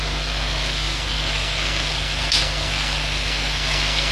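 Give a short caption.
Chopped okra frying in a metal kadai, a steady sizzle.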